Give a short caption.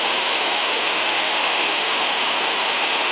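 Mountain creek cascading over granite boulders: a loud, steady rush of white water.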